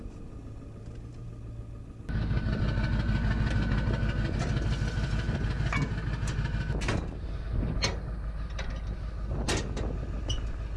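Pickup truck engine idling with a steady low rumble that gets suddenly louder about two seconds in. Several sharp knocks and clanks sound over it.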